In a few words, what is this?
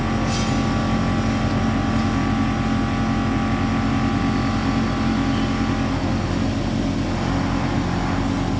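manhole machine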